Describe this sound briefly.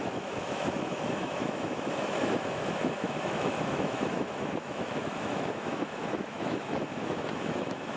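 Motorcycles riding at speed in a group: engine noise blended with steady wind rushing over the microphone of the riding bike.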